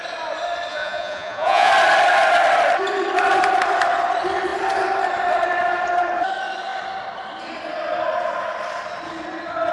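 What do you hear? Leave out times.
Basketball game sound in a reverberant sports hall: a ball dribbling and players' voices.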